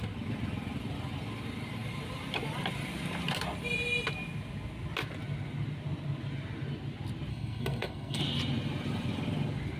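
Sharp clicks and taps of multimeter test probes being handled against a charger's metal barrel plug, over a steady low rumble. A brief beep-like tone sounds about four seconds in.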